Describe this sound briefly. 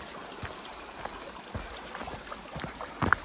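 Footsteps scuffing and thudding irregularly on a dirt forest trail.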